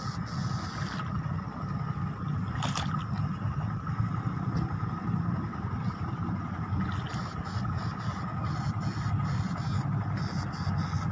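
Homemade backpack eel electroshocker running: a steady electrical hum with a thin, high, steady whine, while higher hiss cuts in and out in short spells. A single sharp click comes about two and a half seconds in.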